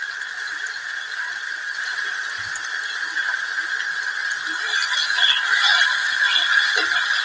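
Chopped tomatoes and cumin seeds sizzling in hot oil in a stainless steel pan, with scattered small crackles. About halfway through a metal spoon starts stirring, clinking and scraping on the pan, and the sizzle grows louder.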